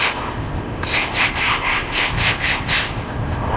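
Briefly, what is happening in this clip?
Sandpaper on a hand sanding pad rubbed back and forth over a wooden stool seat, softly rounding over its edge, in quick strokes with a few short pauses.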